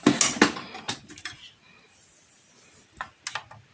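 Handling noises: a scatter of light clicks and knocks as small objects are picked up and moved about, falling quiet in the middle and coming back with a few more clicks near the end.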